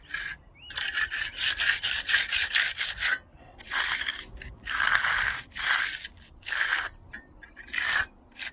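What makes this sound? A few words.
trowel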